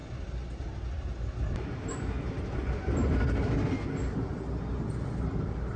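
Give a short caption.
Amtrak passenger train running at speed, heard from inside the coach.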